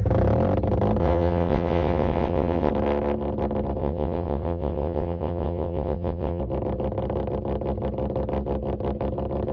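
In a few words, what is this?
car engine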